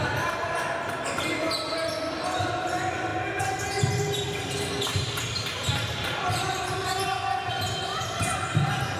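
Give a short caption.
A basketball bouncing on a hardwood court in a large, echoing sports hall, under indistinct shouts and chatter from players and a small crowd.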